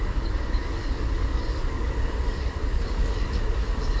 stilte ? met de trein op de achtergond
Leiden, The Netherlands, 2 September 2011